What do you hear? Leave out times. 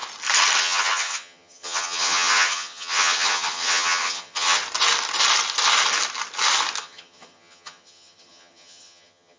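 A hand stirring and scooping through a plastic tray heaped with loose steel screws and nails: a dense metallic jingling clatter in three long runs.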